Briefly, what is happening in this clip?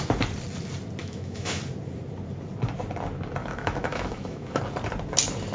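Hands handling a cardboard hockey-card hobby box and its packs: scattered light taps, clicks and scrapes.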